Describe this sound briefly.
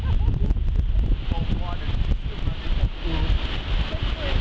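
Wind buffeting the microphone: a loud, steady low rumble and rush with no break.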